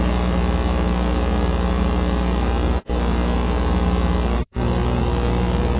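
Steady low hum made of several level tones, cutting out completely for an instant twice, about three seconds and about four and a half seconds in.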